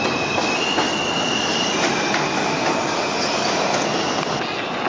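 New York City R160B subway train running along the elevated track as it pulls out of the station, a steady rumble with high squealing tones over it that shift in pitch a couple of times, and a few light clicks from the rails.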